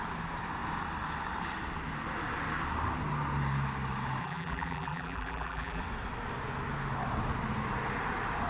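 Road traffic on a bridge: a steady rush of tyre and wind noise, with a low engine hum that swells and fades between about two and a half and four and a half seconds in as a vehicle passes.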